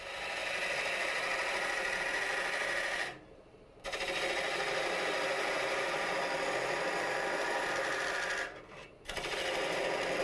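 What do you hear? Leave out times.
A lathe tool cutting into spinning basswood while hollowing a bowl: a steady scraping noise of shavings coming off.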